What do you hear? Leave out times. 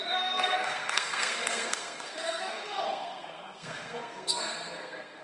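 Basketball game in a gym: a ball bouncing on the hardwood floor again and again, with players and spectators talking and calling out, all echoing in the large hall.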